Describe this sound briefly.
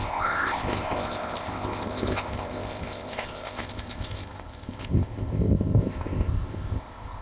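Water from a hose spraying against an alloy wheel and tyre, rinsing off the wheel cleaner.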